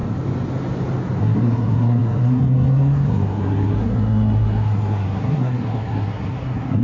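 Passenger cars creeping past one after another at close range in a slow line of traffic. Their engines make a steady low hum, with tyre and road noise underneath.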